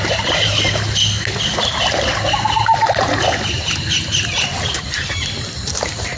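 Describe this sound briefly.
Water splashing and sloshing around a person wading in a shallow river while handling a cast net full of fish.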